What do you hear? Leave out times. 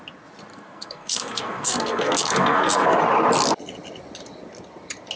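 Hand ratchet with a 1/4-inch socket clicking in irregular bursts as it works the pinion shaft lock screw inside a Dana 35 differential carrier, with metal clinks of the tool against the gears.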